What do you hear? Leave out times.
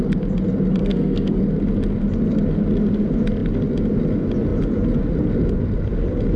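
Steady low rumble from a bicycle riding on a paved path: tyre and road vibration and air rushing past, picked up by a camera on the moving bike, with scattered small clicks and rattles from bumps.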